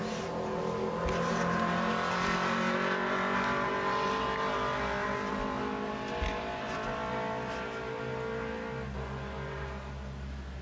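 A loud motor vehicle engine running, its pitch sliding slowly down over several seconds and fading near the end.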